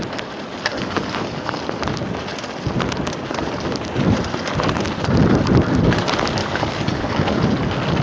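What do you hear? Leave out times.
Mountain bike tyres rolling fast over a dry, leaf-covered dirt trail.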